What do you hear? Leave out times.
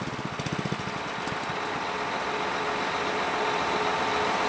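Engine running steadily.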